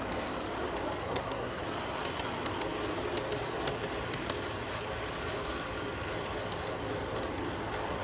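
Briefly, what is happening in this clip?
G-scale model train running on outdoor track, heard from a camera riding on one of its cars: a steady rolling rumble of wheels and motor.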